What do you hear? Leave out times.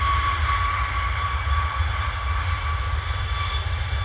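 Boeing 737 MAX 8's CFM LEAP-1B turbofans at takeoff thrust during the takeoff roll: a loud, steady jet roar with a high fan whine held at one pitch and a deep rumble underneath.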